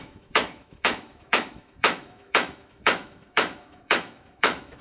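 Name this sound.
hammer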